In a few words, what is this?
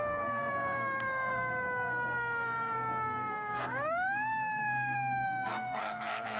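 fire engine siren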